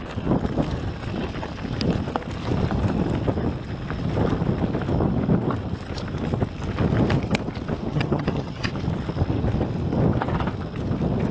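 Wind rushing over the microphone and tyres rumbling over a dirt and gravel trail as a YT Industries Capra AL Comp full-suspension mountain bike descends fast, with many sharp clicks and rattles from the bike over the bumps.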